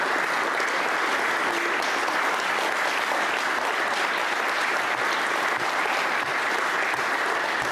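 A crowd applauding: steady, unbroken clapping from many hands.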